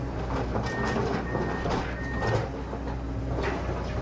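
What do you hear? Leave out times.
Komatsu PC200 hydraulic excavator's diesel engine running steadily under load, its hydraulic whine stepping up and down in pitch as the boom and bucket work. Occasional sharp knocks come from the bucket and linkage as it digs into the muddy bank.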